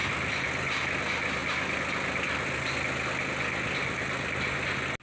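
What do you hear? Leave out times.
Kubota B1600 tractor's diesel engine idling steadily.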